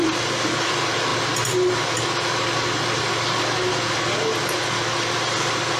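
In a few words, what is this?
room tone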